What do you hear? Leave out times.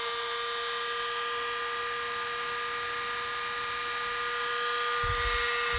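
BDcaT 6032 180 W mini drill (rotary tool) running free.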